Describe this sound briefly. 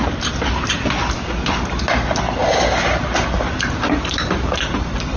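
A person eating instant Korean ramen: faint, irregular chewing and mouth clicks.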